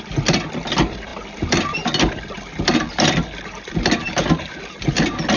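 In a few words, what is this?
water pump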